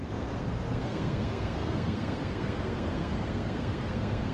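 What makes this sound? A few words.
waterfall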